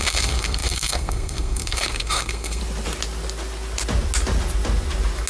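Thin clear plastic bags crinkling and rustling as they are peeled off a 1/6 scale action figure's legs and boots, mostly in the first half. A few sharp clicks follow in the second half, the loudest just before the end.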